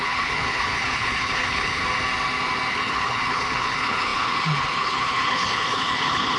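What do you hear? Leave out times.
Electric heat gun blowing steadily with a motor whine, held on a thermoplastic heat-shrink hose clamp to shrink it down onto a coolant hose.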